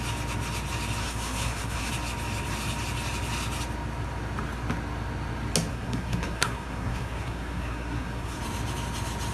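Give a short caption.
Soft rubbing and scratching of a small applicator brush working powder blush into an EVA foam piece, over a steady low hum with a faint high whine.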